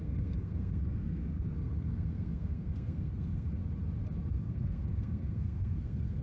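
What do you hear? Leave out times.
Airliner cabin noise during the landing approach: a steady low rumble of the jet engines and rushing air, with a faint steady hum above it.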